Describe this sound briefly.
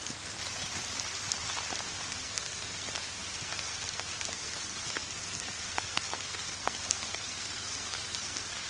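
Steady hiss of rain falling, with scattered sharp ticks of drops hitting close by.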